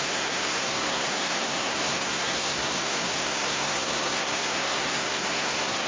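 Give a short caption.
Waterfall pouring down a rock face into a rocky pool: a steady, even rushing of falling water.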